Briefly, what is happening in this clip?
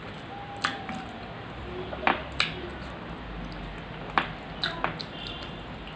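Close-miked eating sounds of rice and curry eaten by hand: wet chewing and lip-smacking, with scattered sharp clicks.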